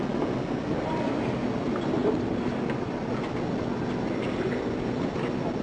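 Steady din of a large crowd talking and cheering in a big hall, with a few scattered claps.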